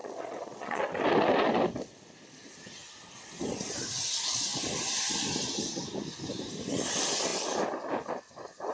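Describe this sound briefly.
Wind rumbling and buffeting on the microphone of a camera riding on a moving bicycle.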